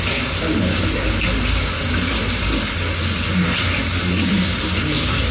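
Water running steadily from a tap, turned on just after the start and shut off near the end.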